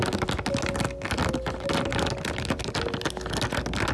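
A plastic sheet of stick-on rhinestone gems handled by fingers right against the microphone: a rapid, uneven stream of small clicks, taps and crinkles.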